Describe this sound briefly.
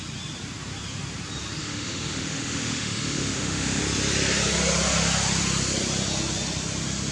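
A motor vehicle passing by.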